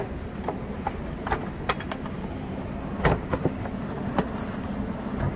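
Irregular clicks and knocks of a plastic engine shroud being handled and pressed into place on a Briggs & Stratton Intek engine, over a faint steady hum.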